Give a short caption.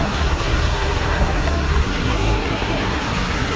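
Road traffic driving across a railway level crossing: cars and a motorcycle passing over the tracks with a steady rumble.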